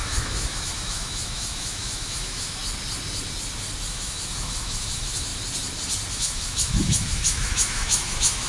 美崙海濱公園, Hualien City - In the roadside park
In the roadside park, Cicadas sound, Traffic Sound
Binaural recordings
27 August, 18:24